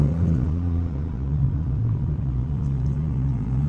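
Dodge Charger R/T's 5.7-litre Hemi V8 heard from inside the cabin: its note eases off in the first half-second, then settles into a steady low drone while cruising.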